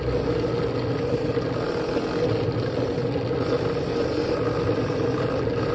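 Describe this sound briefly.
Drill press running steadily with a wire cup brush in its chuck, a constant motor hum under the scratchy hiss of the wire bristles scrubbing rust off a steel adjustable wrench held against it.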